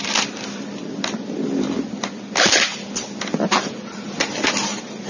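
Tokyo Marui G36C electric airsoft gun firing a single semi-auto shot through a chronograph for a speed test: one sharp snap about two and a half seconds in, among fainter clicks.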